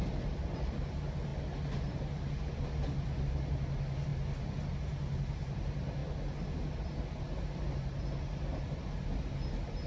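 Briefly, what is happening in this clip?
Inside a GO Transit bilevel passenger coach running at speed.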